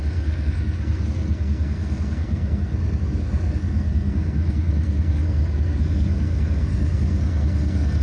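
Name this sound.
diesel locomotive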